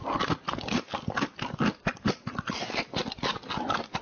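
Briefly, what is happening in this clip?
A wrapper crackling as it is cut open.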